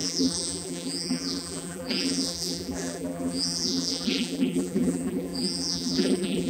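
Chalk writing on a blackboard: a faint string of short, high-pitched squeaks and taps, coming in small clusters with pauses between them.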